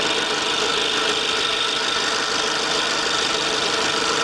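Scroll saw running steadily, its small 2/0 blade cutting through a stack of three layers of 1/8-inch plywood.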